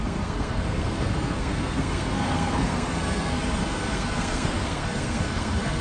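Steady low rumble and hiss of a moving vehicle's interior, with a short light click just after the start.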